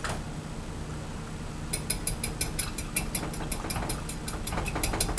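A fork beating an egg in a bowl: quick, even clinks of metal against the bowl, about six a second, starting about one and a half seconds in.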